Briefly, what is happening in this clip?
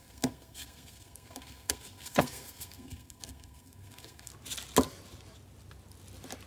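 Dental floss worked between the teeth of a typodont dental model to clear excess glass ionomer sealant. Faint scraping and rustling.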